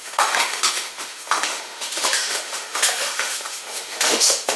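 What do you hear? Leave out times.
Irregular light clicks, taps and rustles from handling small plastic cosmetics and the cardboard packaging of an advent calendar.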